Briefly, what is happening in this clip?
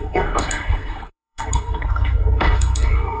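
Room noise with scattered sharp clicks and knocks.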